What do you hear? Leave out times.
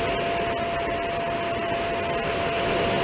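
Electric ducted fan of a small RC jet running with a steady, loud whine, heard from a camera mounted on the airframe in flight, with air rushing over the microphone and swelling and fading several times.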